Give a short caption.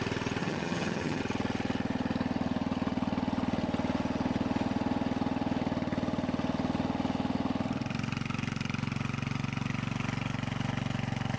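Panzer T758ES garden tractor's Kohler K181 single-cylinder engine running steadily.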